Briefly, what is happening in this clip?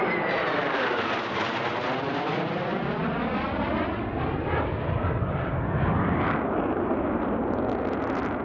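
Mitsubishi F-4EJ Phantom II's twin General Electric J79 turbojets approaching with a high whine.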